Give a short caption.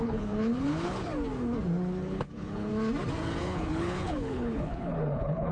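Turbocharged Nissan Skyline R33 drift car heard from inside the cabin, driven hard in third gear, its engine revs rising and falling again and again as the throttle is worked.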